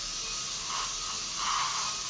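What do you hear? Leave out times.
Dental handpiece spinning a perforated diamond stripping disc against the enamel between two upper incisors: a steady hiss with short sharp scrapes and clicks where the disc touches the teeth.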